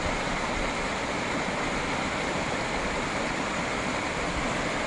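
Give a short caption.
Small woodland waterfall splashing over rocks into a pool: a steady rushing of water.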